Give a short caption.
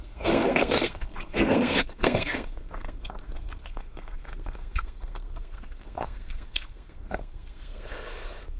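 Close-miked eating of wide noodles in a spicy broth: wet chewing and mouth clicks throughout, broken by about six louder slurps.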